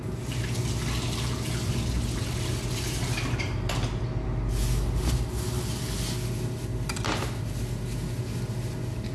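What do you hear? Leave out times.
Kitchen knife cutting a leek on a cutting board: a few sharp knocks of the blade.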